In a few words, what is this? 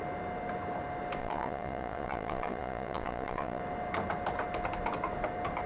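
computer keyboard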